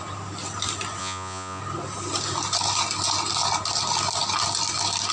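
A plastic spoon stirring a runny mixture of warm milk, sugar and yeast in a ceramic bowl, scraping and clicking rapidly against the bowl; the stirring starts about two seconds in and gets louder.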